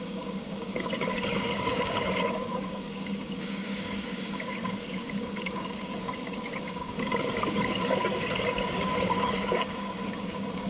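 Scuba diver breathing through a regulator underwater: two bubbling exhalations, about a second in and about seven seconds in, each followed by the higher hiss of an inhalation. A faint steady whine runs underneath.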